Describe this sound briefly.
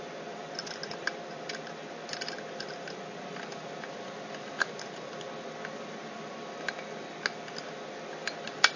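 Ratcheting box-end wrench clicking and metal tools clinking as a nut is worked off a horn-mount bolt held with a screwdriver: irregular sharp clicks.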